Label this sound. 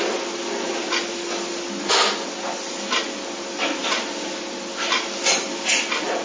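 room tone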